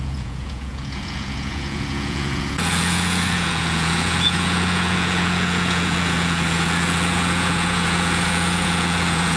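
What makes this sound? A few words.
bulldozer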